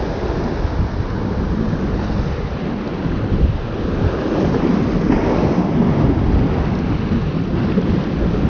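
Wind buffeting the microphone over the wash of surf breaking around the pier: a loud, steady rumbling rush that swells slightly about halfway through.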